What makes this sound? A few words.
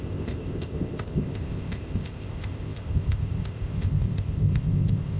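wind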